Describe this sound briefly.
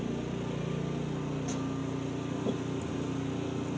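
Gasoline snowblower engine running.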